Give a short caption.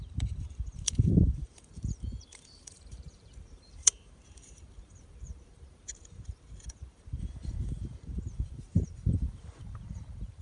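Scattered small metal clicks of needle-nose locking pliers working the snap ring off a John Deere 4020's PTO shaft.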